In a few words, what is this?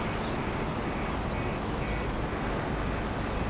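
engine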